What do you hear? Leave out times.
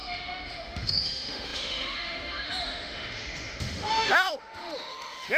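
Volleyball rally sounds in a large, echoing gym: the ball knocking off hands and floor over steady crowd chatter.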